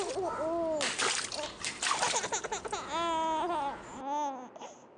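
Water balloons bursting and splashing into a muddy puddle, a few sharp splashes in the first two seconds. A child's laughter and giggles are mixed in.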